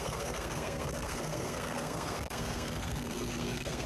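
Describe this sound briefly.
Robinson R66 helicopter's Rolls-Royce RR300 turboshaft running, with its two-bladed main rotor giving a fast, steady beat under a high turbine whine. It is the sound of the helicopter pulling pitch and lifting off into a low hover.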